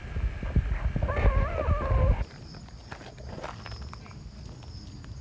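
A cat gives one long, wavering meow over low thumps and rustling. Then the sound drops abruptly to a quiet background with a steady high-pitched whine.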